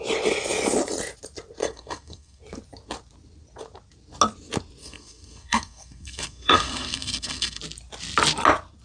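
Close-miked eating sounds: a spoonful of soft tofu and egg yolk taken in and chewed, with wet mouth smacks and clicks. The louder bursts come near the end.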